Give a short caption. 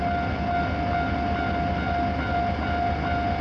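Japanese railway crossing warning bells ringing in a steady, quick pulse.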